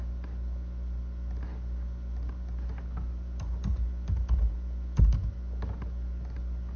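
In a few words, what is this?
computer keyboard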